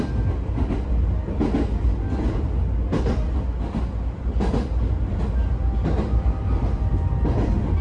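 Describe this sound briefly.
Electric commuter train running at speed, heard from inside the passenger car.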